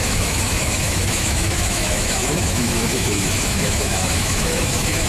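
Steady background hiss with faint, distant voices murmuring underneath.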